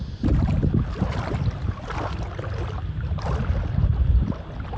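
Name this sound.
wind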